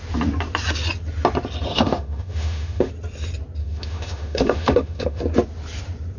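Light wooden knocks and clatter as thin pine cover boards are handled and set down onto a wooden box frame. There are clusters of taps about half a second in and again around four and a half seconds in.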